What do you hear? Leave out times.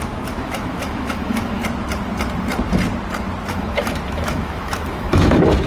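Electric scooter towing a kayak on a small two-wheeled cart rolls past, with a steady low rumble and a fast, even ticking.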